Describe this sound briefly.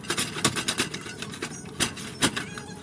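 Spatula scraping and knocking against an enamel saucepan while stirring thick, sticky play-dough mixture that is close to forming a ball: irregular clicks and scrapes.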